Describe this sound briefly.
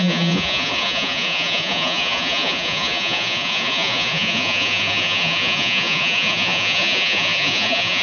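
Pork steaks sizzling steadily as they fry in oil in a pot, with a few light knocks from handling the pot and tongs.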